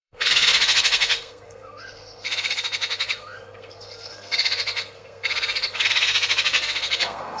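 Magpie chattering: harsh, rapid rattles in repeated spells of about a second each, with soft rising chirps in the gaps, over a faint steady hum.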